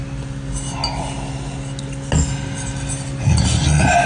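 Sterling silver tableware being handled: one sharp clink a little over two seconds in, then a short stretch of rubbing and handling noise near the end, over a faint steady hum.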